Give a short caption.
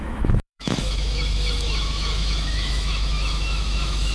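Mercedes-Benz coach's diesel engine idling, a steady low rumble with a few held tones above it and faint chirps.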